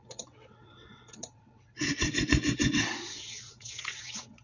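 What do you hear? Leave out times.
Handling noise of a phone held close to the face: a few small clicks.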